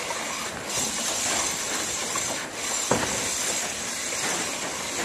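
Motorcycle front disc brake pads rubbing on the rotor as the wheel is spun by hand: a steady scraping hiss with a few brief catches. The drag comes from sand and grit packed onto the pads, typical in the rainy season.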